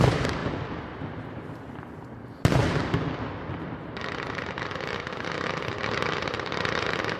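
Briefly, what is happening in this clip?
Fireworks display.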